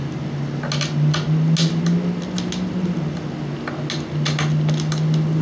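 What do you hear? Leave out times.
Small irregular clicks and ticks of a hex key turning the screws of a model submarine's hatch, a couple of turns at a time, tightening it down evenly.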